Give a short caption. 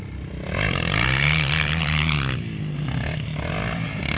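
Motocross motorcycles running on a track, their engines revving up and easing off over and over as they accelerate through the course, several bikes overlapping.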